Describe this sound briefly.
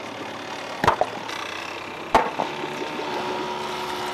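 Stones knocking against one another as they are laid to line a ditch.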